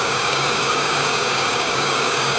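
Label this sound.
hot air station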